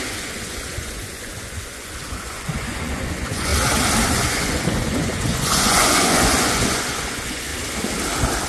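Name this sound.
ocean waves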